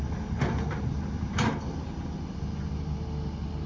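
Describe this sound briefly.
Heavy construction machinery at work.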